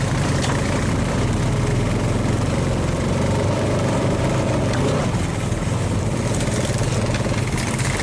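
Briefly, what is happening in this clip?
Engine of a 2015 Honda FourTrax Foreman Rubicon 4x4 ATV, a single-cylinder four-stroke, running steadily while the machine rides over a rough dirt trail, heard close up from the machine itself.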